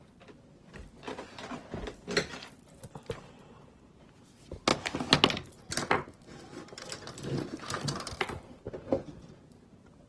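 Rustling and light clattering of items being handled close to the microphone, in irregular bursts starting about a second in and loudest around the middle.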